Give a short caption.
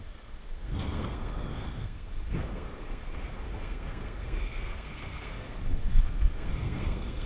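Wind rumbling on the microphone, with water sloshing as someone wades through shallow water.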